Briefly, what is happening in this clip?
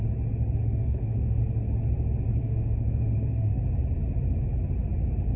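Inside a pickup's cab at about 55 mph: steady road and tire rumble from Cosmo Mud Kicker mud-terrain tires, with little tire noise to be heard.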